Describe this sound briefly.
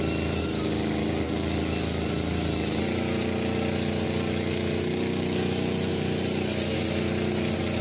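Walk-behind push lawn mower with a 190cc Honda petrol engine running steadily while cutting grass.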